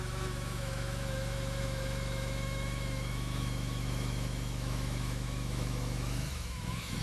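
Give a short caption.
ICS diamond chainsaw running with its bar buried in concrete, grinding through the slab over a steady engine drone.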